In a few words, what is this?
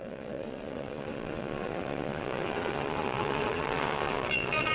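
car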